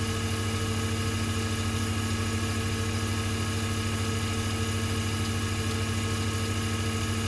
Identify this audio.
Sound effects > Other mechanisms, engines, machines
Refrigerator. technical noise
Recorded that sound by myself with Recorder H1 Essential
Ambient, Refrigerator, Room, technical